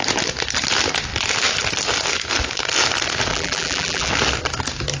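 Thin clear plastic packaging bag crinkling and rustling continuously as hands handle it and open it to get a squishy toy out.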